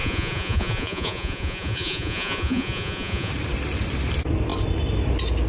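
Masala-stuffed small brinjals frying in hot oil in an aluminium kadhai, sizzling steadily while a metal slotted spoon turns them. The spoon clicks sharply against the pan twice. Near the end the sizzle falls away, leaving a few light clicks.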